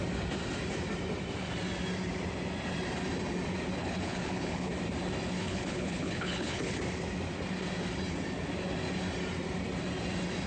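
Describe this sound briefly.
Covered hopper cars of a BNSF freight train rolling past close by: a steady, loud rumble of steel wheels on the rails, with scattered clicks as the wheels cross rail joints.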